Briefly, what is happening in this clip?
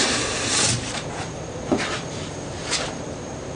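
Hand sanding of Bondo body filler on a car bumper.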